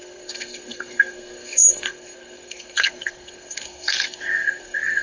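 A chickadee bathing in a birdbath: a few quick, faint splashes of water and fluttering as it dips and shakes, with a short high chirp about one and a half seconds in.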